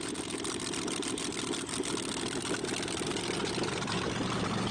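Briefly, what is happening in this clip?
A slingshot dragster's V8, with open injector stacks and short open exhaust pipes, running loud.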